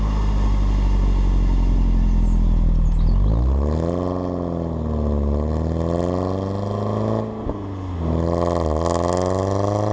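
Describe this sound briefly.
Alfa Romeo Brera S 2.2's four-cylinder engine heard at the tailpipes through a stainless steel cat-back exhaust with the centre silencer removed, the car under way. The note climbs in pitch again and again as the car accelerates through the gears, falling back at each gear change.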